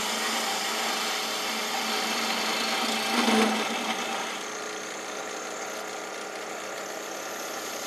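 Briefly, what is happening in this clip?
Skew chisel slicing thin end-grain shavings from a spinning fresh green applewood branch on a wood lathe.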